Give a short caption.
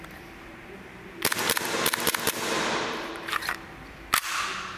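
Tokyo Marui Five-seveN gas blowback airsoft pistol firing.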